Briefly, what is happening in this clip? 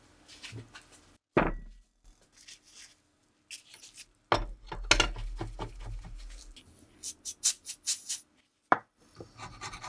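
Close-up clicks, taps and scraping of rusty steel rifle parts being handled and worked with a metal tool during disassembly. There are scattered sharp knocks and a couple of quick runs of ticks.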